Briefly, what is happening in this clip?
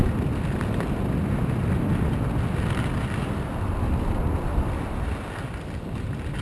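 Wind buffeting a ski-mounted or helmet-mounted camera microphone at speed, a steady low rumble, with the skis hissing and scraping over packed, chopped-up snow.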